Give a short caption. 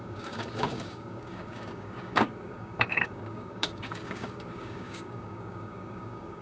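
A few sharp clicks and knocks as the parts of a Jetboil camp stove are handled and fitted together.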